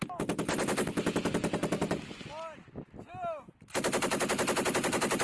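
Belt-fed machine gun firing two long bursts of rapid shots, the first ending about two seconds in and the second starting about four seconds in. A few short rising-and-falling whines sound in the pause between them.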